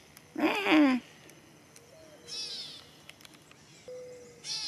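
Gray catbird mewing: a few short cat-like calls, with a loud drawn-out mew just under a second in. Faint low mourning dove coos near the end.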